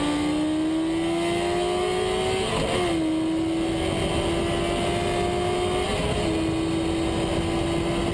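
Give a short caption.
Engine of a vehicle driven hard on a race track, its pitch rising under acceleration and falling as it slows for corners.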